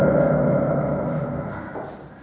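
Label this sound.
human voice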